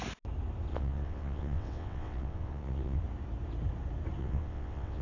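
A brief rush of splashing water from a minivan wading through a flooded street. After a sudden cut comes a steady low rumble with wind on the microphone, recorded from inside a vehicle driving through floodwater.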